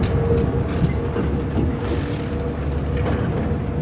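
Trackless amusement road train running past with its carriages in tow: a steady low rumble with a faint whine that fades about half a second in.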